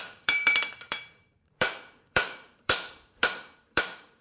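Hand hammer striking a narrow fuller held on a steel horseshoe on the anvil, fullering the nail groove: sharp metallic blows about two a second, each with a short ring. About half a second in comes a quick flurry of lighter, ringing taps.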